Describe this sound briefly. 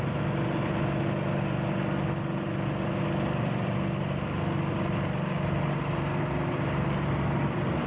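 Petrol engine of a Kärcher street vacuum running at a steady speed, driving the suction, with a continuous even drone.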